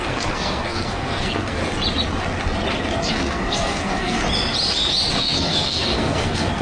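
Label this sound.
bird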